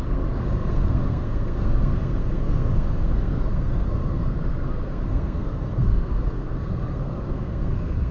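BMW 325tds's 2.5-litre turbodiesel straight-six with road and wind noise, heard inside the cabin at high speed as a steady low rumble. The car is slowing from about 190 to 145 km/h, its revs falling from about 4,000 to 3,000 rpm.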